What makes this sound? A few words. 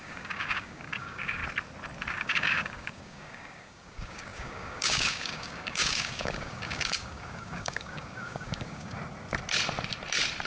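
shotgun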